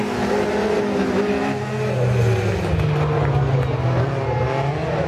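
Several autocross race car engines running hard on a dirt track, pitch dropping about one and a half seconds in and then holding lower.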